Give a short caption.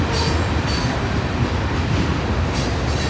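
Freight cars rolling past with steel wheels clacking and squealing on the track.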